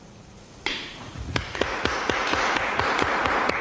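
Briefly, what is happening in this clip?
Audience applauding.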